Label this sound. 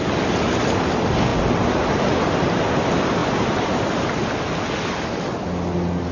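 ocean waves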